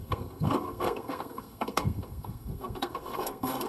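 A wrench snugging the service caps onto the service valves of a mini-split outdoor unit: irregular metal clicks and scrapes, several a second.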